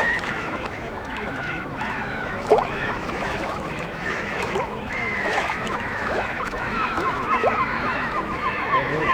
berlin: greenwichpromenade - the city, the country & me: children feeding ducks and swans
the city, the country & me: march 19, 2011
19 March, 16:41